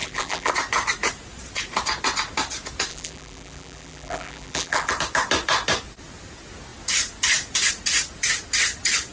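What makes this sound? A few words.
slime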